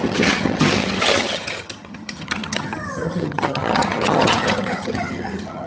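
Crinkling of a plastic dog-food bag being handled, in several short rustles, with high-pitched whining from a French bulldog puppy.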